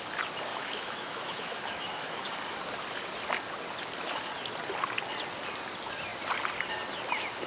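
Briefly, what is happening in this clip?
Waterfront ambience at a bay: a steady wash of small waves lapping, with many small ticks and splashes and scattered short bird chirps.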